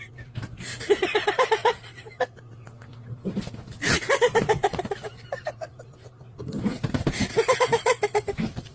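A woman giggling in three short runs of quick, high-pitched laughs: about half a second in, around three and a half seconds in, and again near the end.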